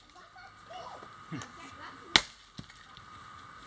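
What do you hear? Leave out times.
Axe chopping into wood.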